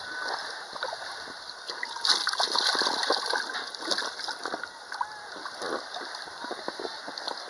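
Small irregular splashes of water around an inflatable swim ring with a child sitting in it, louder and busier from about two to three and a half seconds in.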